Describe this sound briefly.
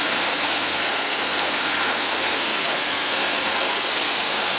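Single-facer corrugated cardboard machine line running: a steady, loud rushing machine noise over a low hum.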